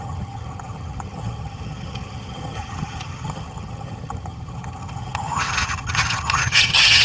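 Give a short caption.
Breaking surf and whitewater rushing and splashing around a sit-on-top kayak as it pushes out through the waves.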